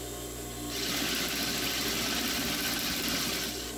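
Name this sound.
sewing machine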